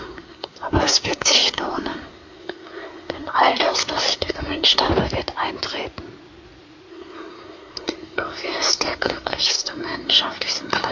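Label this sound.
whispering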